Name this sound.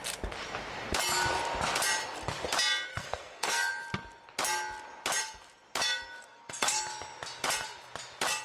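gunshot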